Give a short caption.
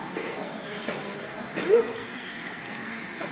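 Steady insect chorus, a high continuous trill with a slight pulse, with faint distant voices.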